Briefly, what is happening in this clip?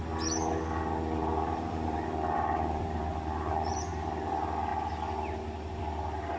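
Tibetan Mastiffs growling at each other in rough play, over a steady low hum.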